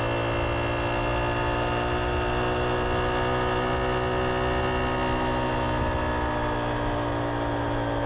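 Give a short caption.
Honda C70's small single-cylinder four-stroke engine cruising through an aftermarket banana-style ('pisang') exhaust, its note rising and falling gently with the throttle.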